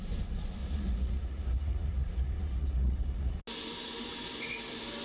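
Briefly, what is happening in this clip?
Carriage of a moving steam train: heavy low running rumble.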